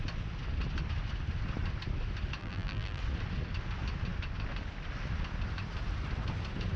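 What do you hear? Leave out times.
Wind buffeting the microphone in a steady low rumble, over water rushing along the hull of a small sailboat under way. Scattered light ticks and splashes run through it.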